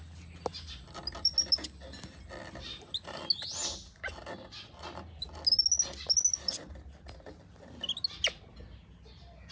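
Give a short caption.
Baby monkey screaming in short, high-pitched squeals that rise and fall, coming in clusters of two or three several times.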